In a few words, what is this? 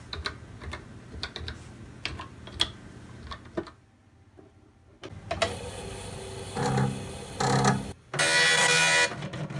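dot-matrix printer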